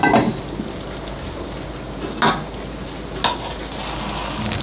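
Ceramic rice pot and lid being handled: a few light clinks, then two sharp knocks about a second apart as the lid is set down and a wooden rice paddle knocks against the pot.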